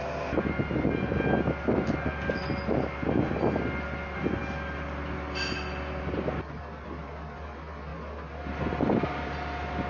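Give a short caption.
Heavy machinery at a crane lift: a steady low drone with a held whining tone and intermittent metallic squeals and clanks.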